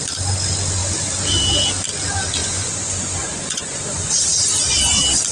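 Steady low hum of industrial sewing machines on a garment factory floor, with a sharp click about every second and a half and faint voices in the background.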